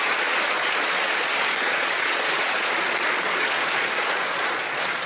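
Large audience applauding, a dense, steady clapping that begins to die down near the end.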